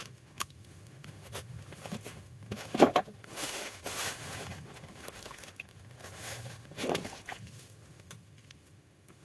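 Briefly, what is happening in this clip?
Irregular water sloshing and splashing with scattered sharp clicks and knocks, as climbing perch are handled at the water's edge and among the catch.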